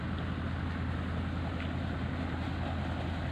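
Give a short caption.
An engine runs steadily with a low hum.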